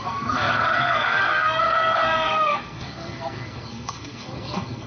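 A rooster crowing once, one long call of a little over two seconds that drops in pitch at the end. A single short click follows a little later.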